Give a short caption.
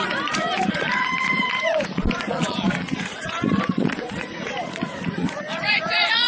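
Rugby players and sideline spectators shouting and calling across an open field, many voices overlapping.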